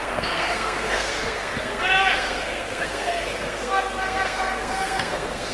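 Open-air football stadium ambience with a few distant men's shouts and calls from the pitch, the clearest about one and a half seconds in.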